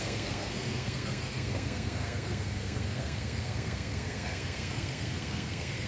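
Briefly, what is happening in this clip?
Many motor scooter and motorcycle engines running at low speed together, making a steady low hum, with people's voices mixed in.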